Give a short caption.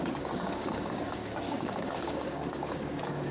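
Electric mobility scooter driving over a rough, bumpy trail: a steady motor hum under constant rattling and knocking as it jolts over the uneven surface.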